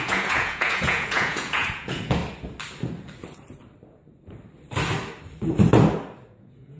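Audience applause fading out over the first two or three seconds, followed by a couple of heavy thumps about five and six seconds in.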